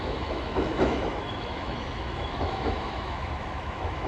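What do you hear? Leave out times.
Electric passenger train running through the station on the far track, its wheels clicking over rail joints with some wheel squeal.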